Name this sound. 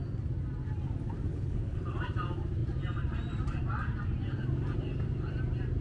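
motorbike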